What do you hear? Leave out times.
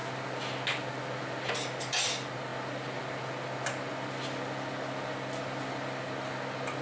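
A spoon clinking and tapping against a glass mixing bowl as a mixture is stirred, in scattered strokes.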